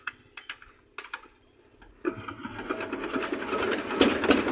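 Single-cylinder diesel engine on a three-wheeled cargo vehicle being started with a hand crank. A few clicks of the crank come first; then, about two seconds in, the engine turns over and begins firing in a rapid, knocking beat that grows louder toward the end.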